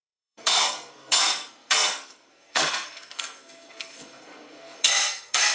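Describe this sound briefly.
Steel pry bar striking and levering up old wooden floorboards.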